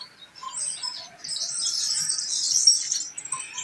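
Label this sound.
birds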